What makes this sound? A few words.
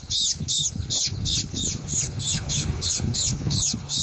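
sparrow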